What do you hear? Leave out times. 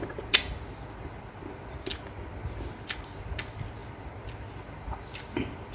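Close-up eating sounds: a toothpick picking at fruit on a plate and chewing, heard as scattered short clicks and crunches.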